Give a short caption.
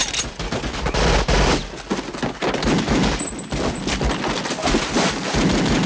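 Film shootout gunfire: a long volley of shots in quick succession from automatic weapons and a pistol, going on almost without a break.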